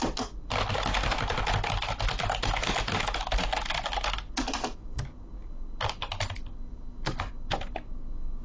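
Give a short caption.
Fast typing on a computer keyboard in three long runs, with single key taps in the pauses between.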